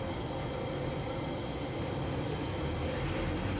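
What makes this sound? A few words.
gas oven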